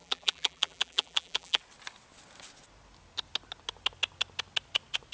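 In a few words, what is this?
squeaky toy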